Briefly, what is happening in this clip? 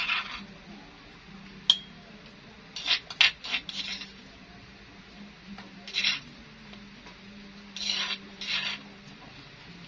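A metal spoon scraping and knocking inside a mortar, scooping out ground spice paste, with clinks on a ceramic plate.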